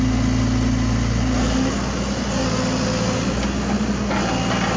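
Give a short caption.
SANY SY75C mini excavator's engine running under working load while it digs soil. The engine note weakens and strengthens as the arm and bucket move, with a few sharp clanks from the bucket and linkage.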